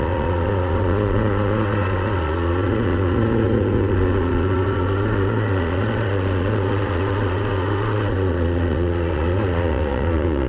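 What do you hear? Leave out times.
Race car engine running hard at speed, loud and steady.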